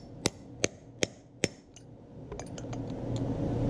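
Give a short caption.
Hammer blows on a 7/8-inch deep socket, driving a frozen bearing into its seat by the outer race.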